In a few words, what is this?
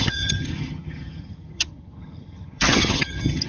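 rifle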